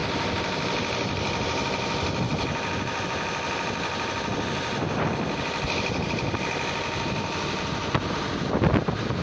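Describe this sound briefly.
Cyclone-force wind rushing and buffeting the microphone.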